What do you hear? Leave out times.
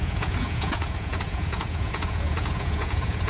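Small antique stationary gasoline engine with spoked flywheels running, belted to a pump jack: a steady low rumble with sharp clicks repeating at short, slightly uneven intervals.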